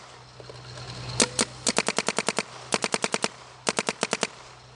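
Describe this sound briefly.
Planet Eclipse Geo 3.5 paintball marker, fed by a Dye R2 loader, firing.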